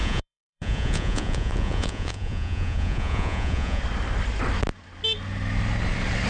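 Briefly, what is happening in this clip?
Triumph Tiger 900 inline-three engine running on the move.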